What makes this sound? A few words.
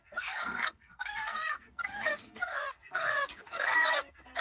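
chicken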